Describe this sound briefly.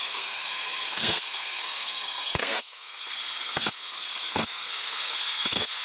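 Cordless angle grinder running with a steady whine, its disc worked against steel bars clamped in a bench vise in several passes with short breaks.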